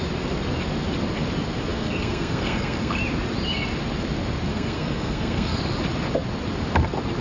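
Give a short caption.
Steady low noise of a small fishing boat on calm water.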